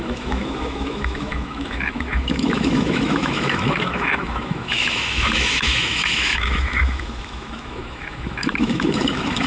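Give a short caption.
Scuba diver breathing through a regulator underwater.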